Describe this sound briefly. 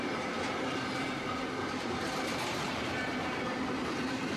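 Double-stack intermodal freight train rolling steadily past: continuous rolling noise and wheel clatter from the passing well cars, with a steady hum running through it.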